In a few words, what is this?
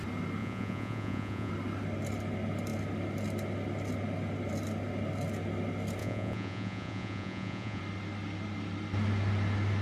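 induction hob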